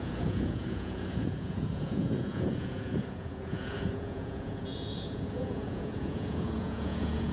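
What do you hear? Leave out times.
Inside a moving bus: the bus's engine running and a steady road rumble, with a faint whine that drifts slowly up in pitch.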